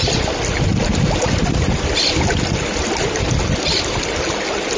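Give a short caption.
Shallow mountain river running over and around boulders: a steady rush and ripple of water.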